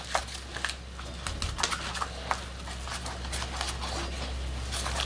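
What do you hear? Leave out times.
Hands handling a twine-wrapped cylindrical firework shell and its fuse on a workbench: irregular knocks, clicks and paper rustling, over a low steady hum.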